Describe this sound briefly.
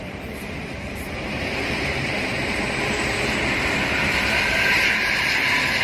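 Coach bus's exhaust heard from close behind at highway speed: a loud, steady "suosss" hiss over the low hum of the engine.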